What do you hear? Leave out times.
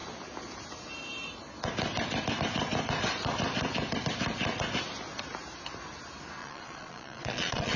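A 268-shot, 1.2-inch Liji 'Milan by Night' fireworks cake firing in rapid strings of launch thumps and bursts.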